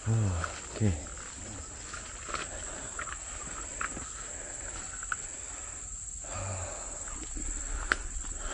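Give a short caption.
Steady high-pitched drone of crickets in the grass.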